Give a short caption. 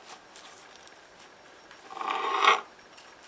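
Serrated knife cutting through chilled cheesecake and scraping on the baking paper beneath.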